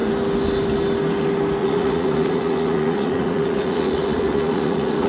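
A steady machine hum held on one pitch over faint background hiss, with a faint small click about a second in.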